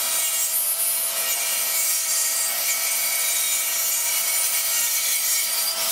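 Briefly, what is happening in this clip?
Table saw ripping thin strips off a cherry board: a steady, faint hiss of the blade cutting, with a constant motor whine.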